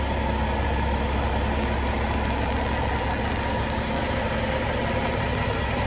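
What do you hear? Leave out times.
Peterbilt 389 semi truck's diesel engine idling steadily.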